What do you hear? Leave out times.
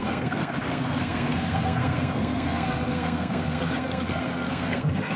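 Toy remote-control excavator running: its electric motors and gearboxes whir steadily as the boom and bucket move, with the pitch shifting as different motions start and stop.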